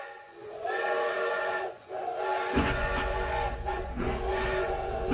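Train whistle sounding a chord in a series of long blasts, with a low rumble of a running train coming in about two and a half seconds in.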